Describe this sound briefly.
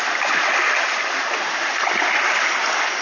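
River water splashing as people throw and scoop water over bathing elephants: a steady wash of moving water with several louder splashes at irregular moments.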